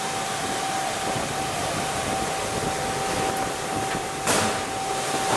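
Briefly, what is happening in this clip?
Steady fan and air-handling noise of a sweating guarded hotplate's climate test chamber.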